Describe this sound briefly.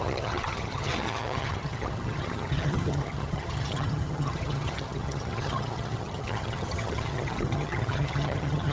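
Kayak paddle strokes swishing and splashing in river water, over a steady hiss of moving water.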